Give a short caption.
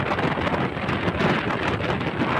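Wind rushing and buffeting against the microphone of a moving vehicle, loud and continuous, with road noise underneath.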